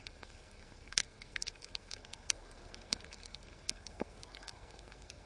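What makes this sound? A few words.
clicks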